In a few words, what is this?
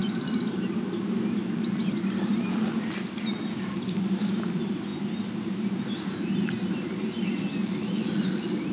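rooster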